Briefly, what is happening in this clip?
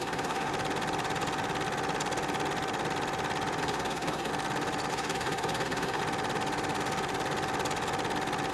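Super 8 film projector running: a steady mechanical whir with a constant hum that does not change when the picture cuts from scene to scene.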